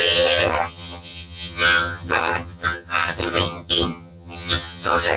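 A loud burp right after gulping water, lasting about a second with a slightly rising pitch, followed by a string of short, softer mouth sounds.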